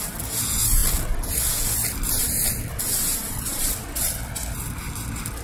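Gloved hands scraping and spreading crushed landscape rock, the stones crunching and rattling in uneven surges as the gravel is pushed back over the edging.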